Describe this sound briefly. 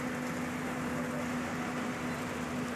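Hydraulic excavator diesel engines running steadily with a constant hum.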